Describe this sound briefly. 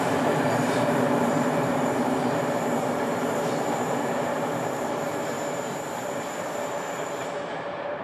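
Passenger train of coaches with an FS E.464 electric locomotive rolling past on curved track, with steady squealing tones over the rumble of the wheels.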